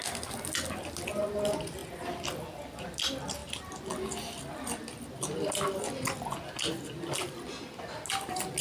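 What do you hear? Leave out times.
Close-miked eating sounds: chewing, and bare hands pulling apart curried whole duck meat, with irregular sharp wet clicks and smacks throughout.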